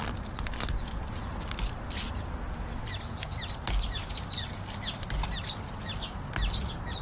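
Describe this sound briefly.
Outdoor summer ambience.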